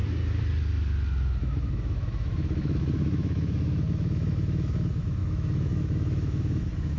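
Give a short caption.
Ducati Hypermotard SP's L-twin engine running at low speed in stop-and-go traffic.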